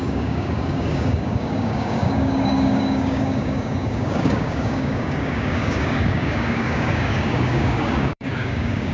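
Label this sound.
bus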